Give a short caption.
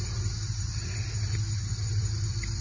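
Steady, high-pitched chorus of crickets over a low, steady rumble.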